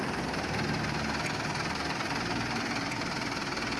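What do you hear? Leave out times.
Mitsubishi light dump truck's diesel engine idling steadily.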